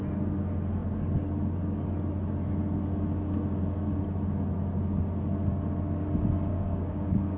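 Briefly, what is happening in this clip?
Marine travel lift running steadily as it slowly hoists a cabin cruiser out of the water in slings.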